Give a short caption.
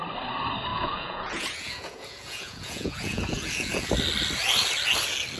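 Losi Baja Rey 1/10-scale RC truck driving over grass and dirt, its brushless electric motor whining up and down with the throttle and its tyres rumbling over the rough ground.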